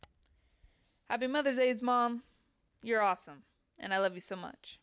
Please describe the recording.
Speech > Solo speech
A fast and energetic Mother's Day voice clip, ideal for short videos, story posts, or anywhere you need a quick burst of love. Script: "Happy Mother’s Day, Mom! You’re awesome and I love you so much!"